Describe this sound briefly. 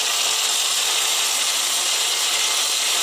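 Electric olive mill running and grinding whole olives into paste: a loud, steady grinding noise over the motor's hum.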